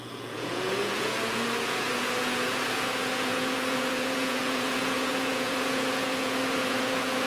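Flex-a-lite Black Magic 188 electric radiator cooling fan switched on: it starts abruptly, whirs up in pitch over about a second and a half, then runs steadily with a loud rush of air and a steady hum. It is running at full speed without a speed controller, a whole lot of fan.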